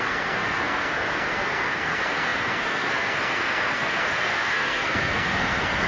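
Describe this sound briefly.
Car running at speed, heard from an onboard camera: a loud, steady rush of engine, wind and road noise.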